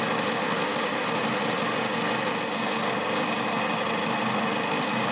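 Linisher (belt sander) running steadily, grinding the edge off an aluminium electrolytic capacitor can.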